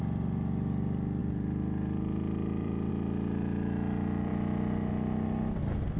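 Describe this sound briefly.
Harley-Davidson Street 500's liquid-cooled V-twin engine running under way.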